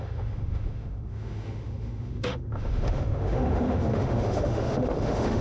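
Christini electric ATV riding over desert dirt and rock: its tires rumble and crunch on the ground, with wind on the microphone, and the hub-motor drive itself is nearly silent. The rumble gets louder about two and a half seconds in.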